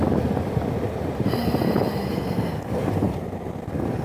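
BMW F800GS parallel-twin engine running as the motorcycle rides along, with wind noise on the helmet-mounted microphone.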